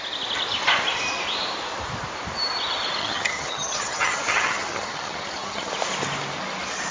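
Outdoor ambience: birds chirping over a steady background hiss.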